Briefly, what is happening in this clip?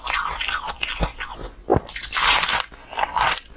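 A person biting and chewing ice close to the microphone.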